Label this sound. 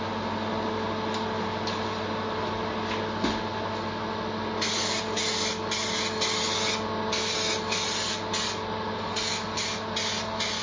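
spray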